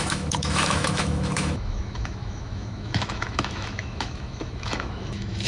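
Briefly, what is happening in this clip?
Plastic noodle packet crinkling as it is handled.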